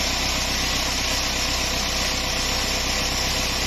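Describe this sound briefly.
Massey Ferguson 375 tractor's diesel engine running at a steady speed while it drives a tubewell pump, mixed with the steady rush of water pouring from the discharge pipe.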